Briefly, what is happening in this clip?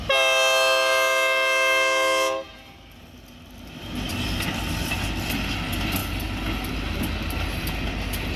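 EMD SD40 freight locomotive's air horn sounding the grade-crossing signal.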